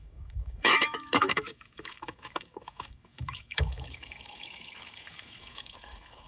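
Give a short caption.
Water poured from a plastic scoop over raw chicken pieces in a tray, splashing and trickling as the pieces are rinsed by hand. A few clicks and a loud clatter come first.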